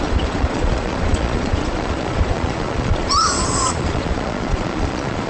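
Hot-spring water running steadily, with a short high-pitched call about three seconds in, the loudest sound.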